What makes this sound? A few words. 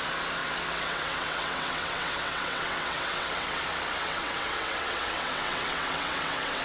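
sawmill engine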